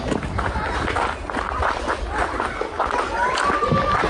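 Footsteps of a person walking on a dry dirt path, a few irregular steps, with faint voices in the background.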